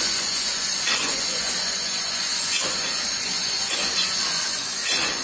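Sharp knocks from demolition work on a reinforced-concrete slab: six of them at uneven intervals of about a second, each ringing briefly, over a steady hiss.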